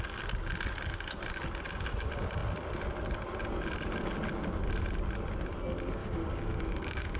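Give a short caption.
Segway Ninebot ES4 electric scooter rolling on its solid tyres, a continuous rumble with quick, steady rattling from the hard tyres and frame vibrating over the road surface.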